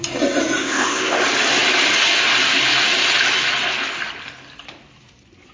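Commercial toilet flushed by its chrome manual flushometer valve. A loud rush of water through the American Standard bowl starts a moment in, holds steady for about four seconds, then dies away.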